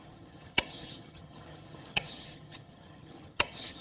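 Sharp knife slicing thin strips of asparagus, each stroke ending in a crisp tap on the cutting board: three taps about a second and a half apart, each with a short scraping hiss.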